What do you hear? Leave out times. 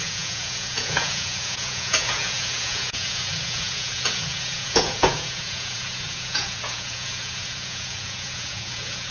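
Vegetables sizzling in a hot kadai just after water has been poured in, the hiss slowly dying down. A spatula scrapes and knocks against the pan now and then as the food is stirred.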